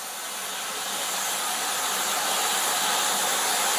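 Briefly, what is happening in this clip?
Steam locomotive 35005 Canadian Pacific, a Merchant Navy class Pacific, with steam hissing steadily.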